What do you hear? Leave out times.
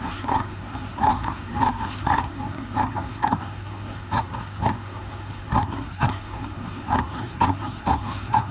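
Large metal tailor's shears cutting stiff canvas interlining.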